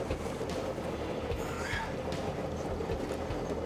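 Boat engine idling with a steady low hum, under a constant rush of wind and sea.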